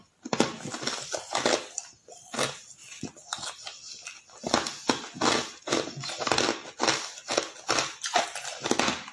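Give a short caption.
Hard clear ice being bitten and chewed, a fast, irregular run of sharp cracks and crunches between the teeth.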